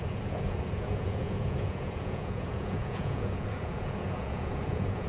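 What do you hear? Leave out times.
Running noise of a 285-series sleeper train, heard from inside a compartment: a steady low rumble of wheels on rail.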